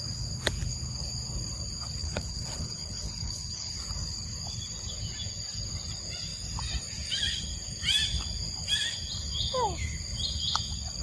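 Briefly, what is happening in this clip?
Tropical forest ambience: insects holding two steady high-pitched tones, birds chirping, and a few calls that slide down in pitch, over a constant low rumble.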